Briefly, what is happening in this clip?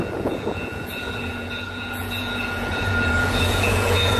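VIA Rail diesel-hauled passenger train passing close by.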